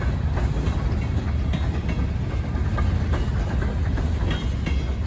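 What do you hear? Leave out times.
Loaded freight train of covered hopper cars rolling past close by: a loud, steady low rumble of steel wheels on rail, with clickety-clack over the rail joints and scattered short clanks.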